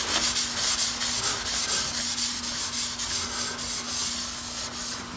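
A flat sharpening stone is rubbed back and forth by hand over the cast-iron underside of a 30-inch G&L rotary table. The quick, scratchy strokes stop about five seconds in. The stoning knocks down burrs and high spots and cleans off surface rust.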